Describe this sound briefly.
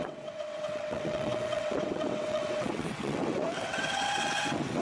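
Machinery running with a steady whine.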